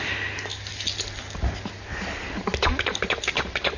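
Soft rustling and scuffing from a baby monkey scrabbling at a plush toy and cloth, with a quick run of small clicks from about three seconds in.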